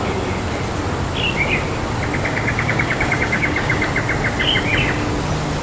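Small birds calling outdoors: a short chirp about a second in, then an even trill of about eight quick notes a second lasting some three seconds, with another chirp near its end, over a steady low background rumble.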